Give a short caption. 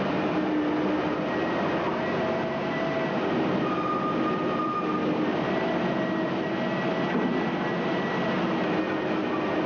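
Menck cable-operated crawler excavator working: a steady mechanical din from its diesel engine and rope winches, with high metallic squeals that come and go.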